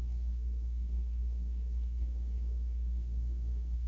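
Steady low background rumble that does not change, with no other sound standing out.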